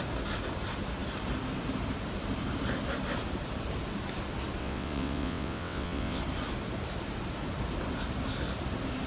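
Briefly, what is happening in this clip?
Graphite pencil scratching faintly on drawing paper in clusters of short, quick strokes.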